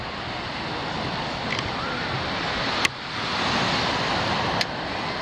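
Ocean surf washing onto a sandy beach: a steady rushing noise. It grows louder from about three to five seconds in, and that louder stretch starts and ends with a sharp click.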